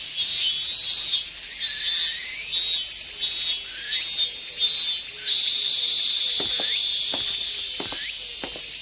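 A cicada singing in repeated short, high-pitched phrases that each fall away at the end, then one long held note, then a rising phrase near the end. Soft footsteps join in the second half.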